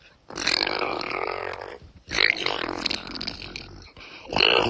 horrible gurgling monster
disturbing, creepy, beast